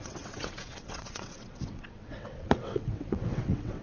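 Foil wrapper of a small chocolate crinkling and tearing faintly as it is unwrapped, with scattered small clicks and one sharper click.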